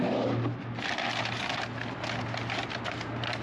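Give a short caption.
Plastic Playmate cooler being opened.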